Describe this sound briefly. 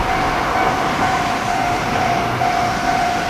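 Kotoden Shido Line electric train running away over the rails: a rumbling with a steady high tone, slowly fading as it recedes.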